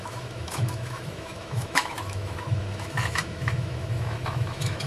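Scattered clicks and light knocks as the wire plugs and sheet-metal housing of a refrigerator's inverter control board are handled, a few separate clicks spread out with the sharpest near the end.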